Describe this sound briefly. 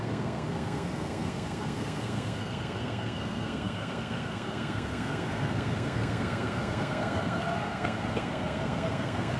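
Tobu 9000 series electric train running, heard from on board.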